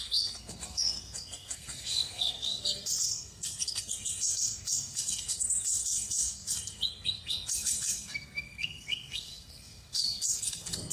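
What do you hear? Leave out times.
Male purple-throated sunbird (kolibri ninja) singing: rapid bursts of high-pitched chirps and trills, one after another.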